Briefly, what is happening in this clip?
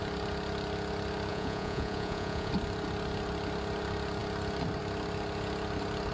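Fishing boat's engine running at a steady drone, with scattered short knocks and slaps as hooked tuna are flung onto the deck.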